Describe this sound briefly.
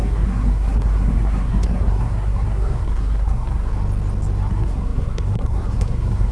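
Single-engine Cessna's piston engine and propeller heard inside the cabin, a loud, steady low drone.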